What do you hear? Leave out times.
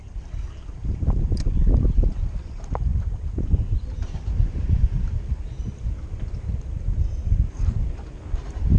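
Gusty wind buffeting the microphone over water lapping at the wharf, with a few light clicks.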